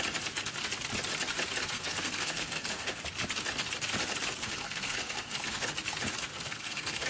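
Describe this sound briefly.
Fast, continuous typing on a computer keyboard: a dense run of key clicks with no pauses.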